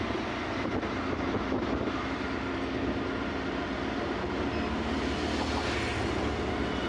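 Auto-rickshaw moving at speed: its small engine running steadily under loud wind and road noise coming through the open sides of the cabin.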